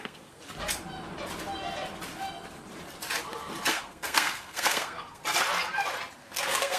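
A bear eating from a plastic crate of food, with a run of crunching, smacking bites in the second half.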